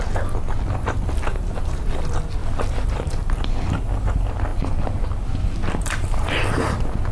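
Close-miked eating sounds: a person chewing yellow pulao rice with chicken curry, with wet mouth clicks and smacks. A brief louder noisy rustle comes about six seconds in, over a low steady hum.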